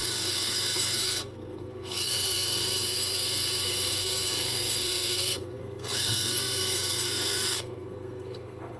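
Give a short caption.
DC motor and metal reduction gearbox of a high-torque 360-degree servo, driven from a radio transmitter stick. It whirs in a few short blips.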